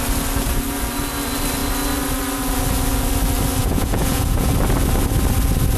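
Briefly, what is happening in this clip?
Multicopter's electric motors and propellers whining steadily in flight, heard from the craft's own camera, the pitch wavering slightly as the throttle changes.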